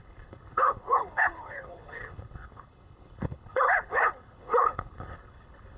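Large dog play-barking: three barks about a second in, then three more about four seconds in.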